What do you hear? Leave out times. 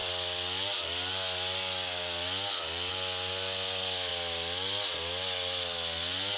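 Large Stihl chainsaw ripping a coconut palm log lengthwise into planks, its engine at full throttle under load.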